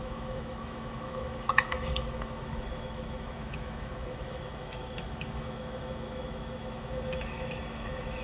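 A few faint, scattered clicks from operating a computer, the sharpest about one and a half seconds in, over a steady low electrical hum.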